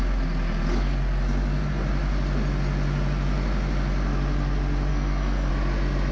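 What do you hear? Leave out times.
Caterpillar D5K crawler dozer's diesel engine running steadily, heard from inside the cab.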